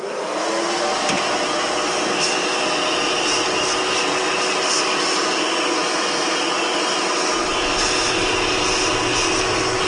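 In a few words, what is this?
vacuum cleaner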